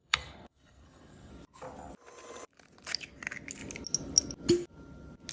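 Baking prep in a glass mixing bowl: slices of butter dropping in, then an egg cracked over brown sugar, heard as a scatter of soft taps, scrapes and a few sharp clicks.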